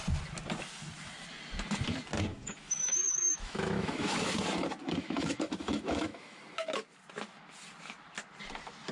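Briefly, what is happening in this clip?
Clatter of someone moving about a camper-van kitchen: the door and cupboards opening and shutting, and pots, plastic dishes, a plastic jug and a spoon knocked and set down. It comes as a string of sharp knocks and clicks.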